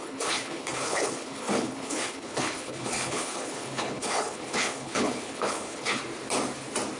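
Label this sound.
stirring spatula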